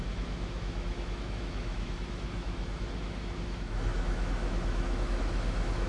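Steady low rumble and hum of a ferry's machinery under a steady hiss, heard on deck; it gets louder about four seconds in.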